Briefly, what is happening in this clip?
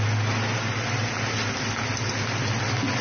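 Dried snack-chip pellets deep-frying in hot oil, a steady sizzle and bubbling as they puff up into wavy chips.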